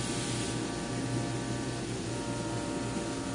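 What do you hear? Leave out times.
CNC milling machine cutting the edge chamfer on an aluminium plate under flood coolant. A steady spray hiss runs under the spindle and cutter tones, which step to new pitches a few times as the tool path moves along the edge.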